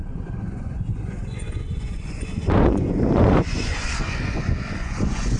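Steady rumble of road travel with wind on the microphone, as from a vehicle moving along a road. About two and a half seconds in, a louder rush of noise lasts about a second.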